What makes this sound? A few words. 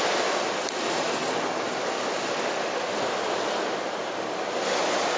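ocean waves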